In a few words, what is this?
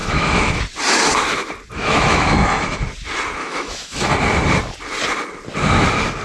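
breathing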